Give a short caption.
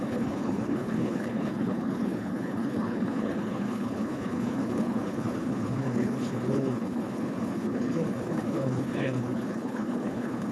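Handheld gas torch burning with a steady rushing hiss as its blue flame heats a steel knife blade for bending. Faint voices come in now and then.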